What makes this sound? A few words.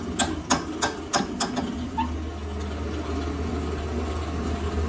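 hammer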